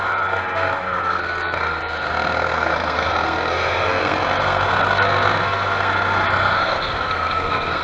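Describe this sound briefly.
Dirt go-kart engine running, heard close up from a camera mounted on the kart, its pitch rising and falling through the turns, with other karts' engines nearby.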